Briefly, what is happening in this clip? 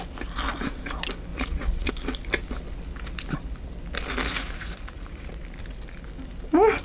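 Close-miked eating of crispy breaded deep-fried sticks: crunchy bites into the crumb coating and steady crackling chewing, with a few louder bites along the way.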